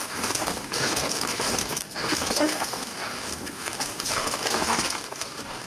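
Mondraker Foxy Carbon RR 29 mountain bike descending a dirt trail at speed: knobby tyres crunching over dirt, roots and dry leaves, with the chain and frame rattling over the bumps in a dense run of clicks and knocks.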